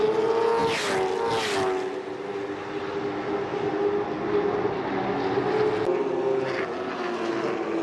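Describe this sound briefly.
Several V8 stock cars running laps on an oval track, a continuous engine drone that shifts in pitch as they circle.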